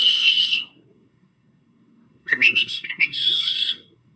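Pet parrot whistling: a long, slightly raspy held whistle, then after a short pause a run of short rising notes leading into another held whistle.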